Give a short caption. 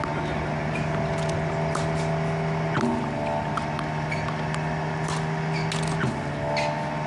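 Slinger Bag tennis ball machine running with a steady motor hum.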